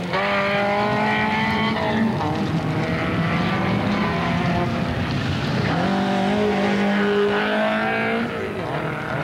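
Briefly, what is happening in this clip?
Rally car engines revving hard, the engine note climbing and dropping again and again as the cars accelerate and lift off through the gears.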